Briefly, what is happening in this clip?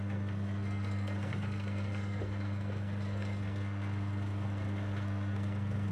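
Electric meat grinder's motor running with no load, a steady low mains-type hum.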